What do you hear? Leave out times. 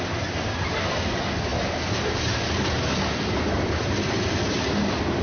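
Freight train's open-top hopper cars rolling past close by.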